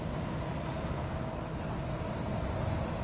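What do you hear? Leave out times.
Train approaching from a distance: a steady low diesel locomotive rumble with a held humming tone over it, mixed with road traffic.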